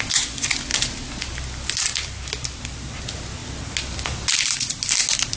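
Clear plastic packaging bags crinkling in the hands as bagged squishy toys are picked up and turned over, in scattered crackles with a busier, louder cluster a little past three and a half seconds in.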